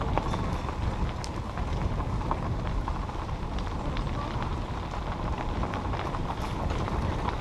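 Bicycle ridden over a gravel path, heard from a camera mounted on the bike: tyres crunching on gravel and the bike rattling with many small knocks, over a steady low rumble of wind on the microphone.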